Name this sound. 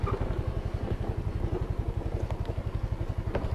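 motor scooter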